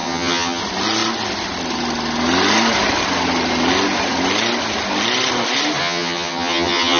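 1835cc VW air-cooled flat-four engine revved by hand at the carburetor, its pitch rising and falling again and again about once a second, with one longer rev a little after one and a half seconds in and a fall near the end. It is the engine's first run after sitting for 29 years.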